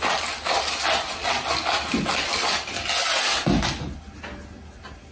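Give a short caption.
A hand-twisted grinder bottle grinding seasoning onto raw steak.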